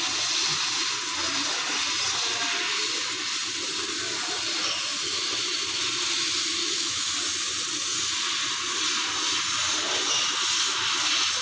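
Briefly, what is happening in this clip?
CNC laser cutting machine cutting through metal plate, with a steady hiss from the assist-gas jet at the cutting nozzle.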